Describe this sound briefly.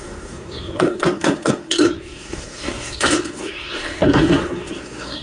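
Screwdriver tip jabbed through a lathe's metal mounting holes into a wooden plank to mark screw positions.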